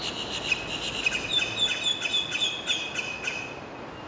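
A songbird singing a quick, even series of repeated chirps, about four a second, that stops shortly before the end.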